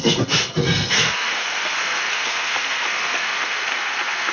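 A beatbox-style chopped vocal remix cuts off after about a second and gives way to steady applause from a crowd.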